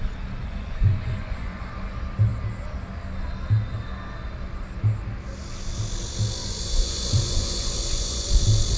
冬山河, 五結鄉協和村 - In the river bank
In the river bank, Hot weather, Traffic Sound, Birdsong
Yilan County, Taiwan, 29 July 2014